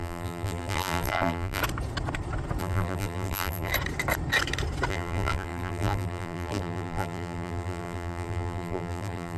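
Scattered sharp metallic clinks and clicks of steel bolts being handled and threaded finger-tight into a transmission pump body, the loudest pair about half a second in.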